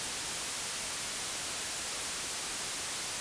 Sound effects > Other
FM Noise (SDR Recording)
FM noise recorded with a Nooelec RTL-SDR USB stick using GQRX software on Linux. Recorded at approximately 466 MHz. Contains only noise.